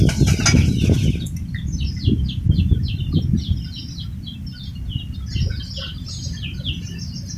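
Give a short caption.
Birds chirping and calling.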